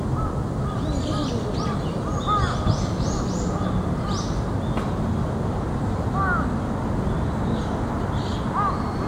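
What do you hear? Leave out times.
Birds calling outdoors.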